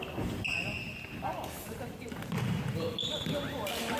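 Sports shoes squeaking twice on a wooden indoor court, one squeak about half a second in and a higher one near the end, with a thud between them. Faint voices carry in the hall.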